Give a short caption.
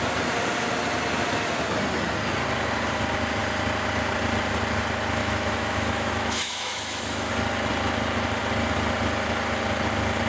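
Heavy diesel truck engine running steadily under load as the prime mover tows a house on a trailer up a slope.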